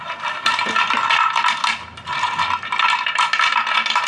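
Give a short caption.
White slate pencils clinking and clattering against each other and a terracotta clay bowl as they are tipped from their boxes and stirred by hand.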